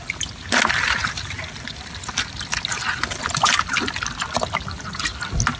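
Hands sloshing and splashing in a shallow pool of muddy water while groping for eels, with a few sharper splashes, the loudest about half a second in and twice near the end.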